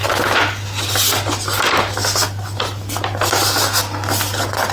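Paper pages of a notebook being handled and turned by hand: irregular rustling with a few sharper crackles, the loudest a little under two seconds in, over a steady low hum.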